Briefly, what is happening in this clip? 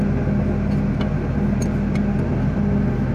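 Steady drone of a running engine with a constant low hum, over scattered light metallic clicks of spanners on the fuel transfer pump's fittings.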